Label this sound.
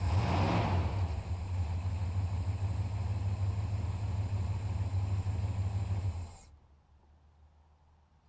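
car engine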